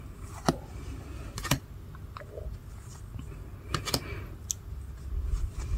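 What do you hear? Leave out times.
Topps Match Attax trading cards being shuffled through by hand one at a time: faint soft rustle with a handful of small sharp clicks as each card is slid off the stack.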